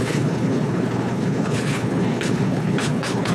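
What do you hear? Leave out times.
Chalk writing on a chalkboard: a string of short, irregular strokes and taps as letters and symbols are written, over a steady low hum.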